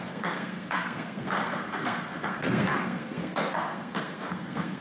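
Table tennis rally: the plastic ball clicking off paddles and the table about twice a second, each hit ringing briefly in the hall, with one harder hit about two and a half seconds in.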